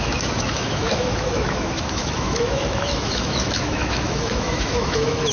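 Cat chewing dry kibble: irregular small crisp crunching clicks. Three short low calls sound in the background, and a quick cluster of small bird chirps comes near the end.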